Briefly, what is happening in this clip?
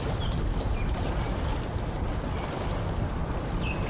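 Lakeshore ambience: a steady wash of lapping water and wind.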